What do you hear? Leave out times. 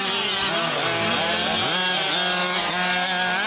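Small two-stroke petrol engines of several large-scale gas RC buggies racing together, revving up and down as the throttles open and close.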